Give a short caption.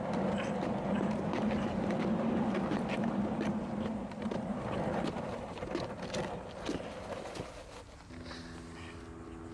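A large plastic trash can dragged across asphalt.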